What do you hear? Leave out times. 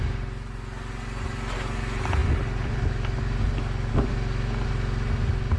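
An engine on an outrigger fishing boat runs at a steady drone, with scattered knocks and clatter of gear handled on the boats.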